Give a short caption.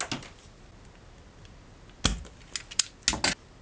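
Sharp clicks and snips of hard plastic in a few scattered groups: a small plastic charger case and its cable being worked by hand and snipped with cutters.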